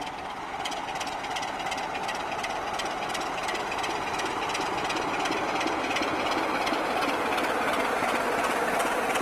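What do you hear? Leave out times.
British Rail Class 25 diesel locomotive D7535, its Sulzer six-cylinder engine beating rhythmically as it approaches hauling coaches, growing steadily louder until it draws alongside.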